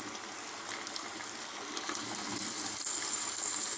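Minced beef stew sizzling gently in a frying pan: a steady soft hiss with scattered tiny crackles, growing a little louder.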